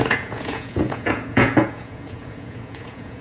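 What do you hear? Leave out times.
Tarot cards being shuffled and handled on a table: a string of irregular sharp taps and slaps.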